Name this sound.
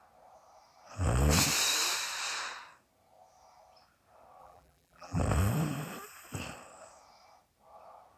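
snoring person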